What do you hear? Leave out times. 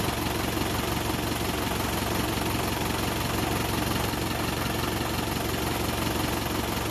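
Lorry engine idling steadily.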